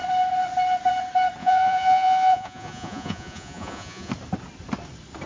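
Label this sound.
steam locomotive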